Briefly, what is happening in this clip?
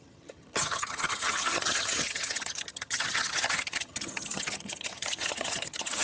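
Crinkling and tearing of a clear plastic bag and a paper insert as a gashapon capsule toy is unpacked, in three long loud bursts with quieter rustling and a few small clicks between.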